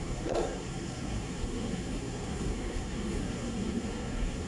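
Steady low background rumble, with one sharp knock about half a second in.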